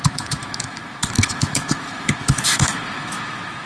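Computer keyboard typing: a run of key clicks at an uneven pace, with one louder keystroke a little before three seconds in.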